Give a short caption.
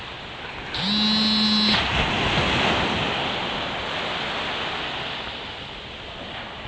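Small waves breaking and washing up over the sand at the water's edge, a steady rush of surf.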